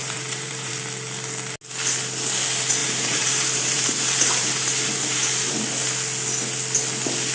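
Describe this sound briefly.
Mixed vegetables sizzling as they fry in a metal kadai on a high flame, while chunks of pumpkin are tipped in and a metal spatula stirs and scrapes through them.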